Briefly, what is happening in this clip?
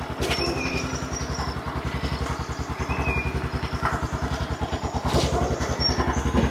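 A small engine running steadily with a fast, even beat, with a few short bird chirps now and then.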